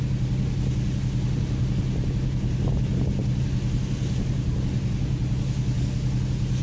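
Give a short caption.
Fishing vessel's engine running steadily under way: a constant low drone with a strong, unchanging hum, with light wind on the microphone.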